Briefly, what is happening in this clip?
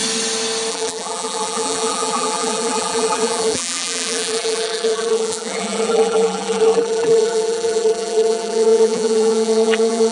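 Automatic volumetric liquid dosing machine running.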